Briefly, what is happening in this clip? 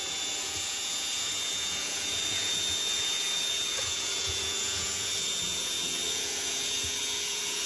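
Shop-Vac ash vacuum running with a steady whine, its hose nozzle sucking cold ashes out of a wood stove's firebox.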